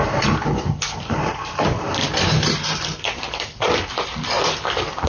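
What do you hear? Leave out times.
Ration packaging rustling and crinkling as it is handled, with scattered light clicks and knocks.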